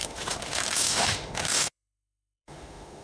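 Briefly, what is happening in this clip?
Hands kneading, pressing and stretching slime, a steady run of small irregular crackles and pops.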